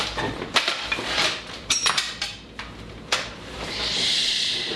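Metal clanks and knocks of someone climbing down a steel wall ladder and dropping off it, about half a dozen separate knocks, followed by a longer rustle near the end.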